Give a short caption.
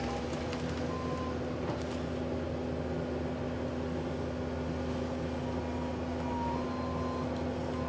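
Bobcat T770 compact track loader's diesel engine running steadily under load as the tree-puller claw lifts an uprooted tree.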